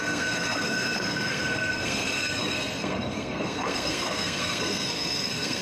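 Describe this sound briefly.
A train running on the rails, loud and steady, with thin high-pitched wheel squeal coming and going over the running noise.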